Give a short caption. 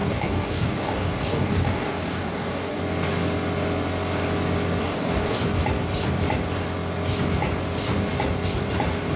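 Pneumatic spot welder joining crossed steel wires into mesh: a steady electrical hum under repeated short, sharp clacks as the electrode comes down on the wire crossings. Light clinks of steel wire being laid and shifted on the steel table come between the welds.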